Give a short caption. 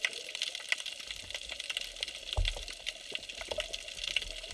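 Underwater ambience picked up by a diver's camera: a steady hiss with fine crackling and irregular low thuds of water moving against the housing.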